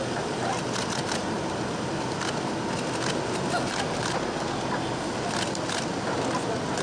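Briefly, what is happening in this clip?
An SUV's engine running at low speed under a murmur of voices.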